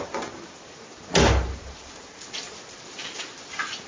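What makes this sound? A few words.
door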